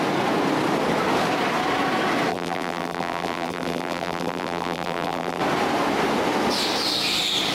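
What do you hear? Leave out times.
Several go-kart engines running flat out in a race, a steady dense drone.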